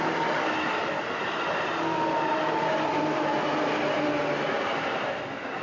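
An electric commuter train passes close by at speed: a loud, steady rush of wheels on rail with a motor hum that drifts slightly in pitch. It eases off near the end as the last car clears the crossing.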